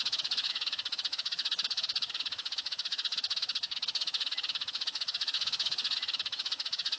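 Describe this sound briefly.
A flock of Eurasian tree sparrows chirping continuously in a dense, high-pitched chatter: a flock-call recording played to lure sparrows in for trapping.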